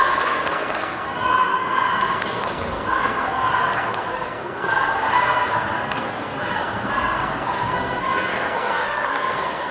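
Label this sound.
voices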